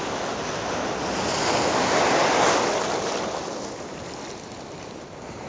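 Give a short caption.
Surf washing ashore.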